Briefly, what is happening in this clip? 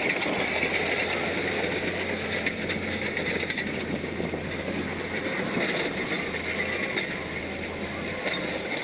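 Komatsu crawler bulldozer working: diesel engine running steadily under load while its steel tracks clank and squeal, with no break in the sound.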